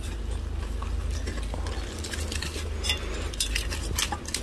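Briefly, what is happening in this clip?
Hand trowel digging and turning damp compost and straw bedding in a worm farm.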